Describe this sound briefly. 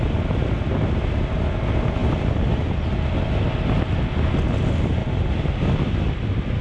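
Steady low rumble with wind noise on the microphone, holding an even level throughout.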